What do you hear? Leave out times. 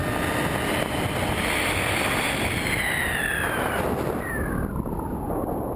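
Electric pusher motor and propeller of a Multiplex EasyStar RC glider whining over steady wind rush on the onboard camera.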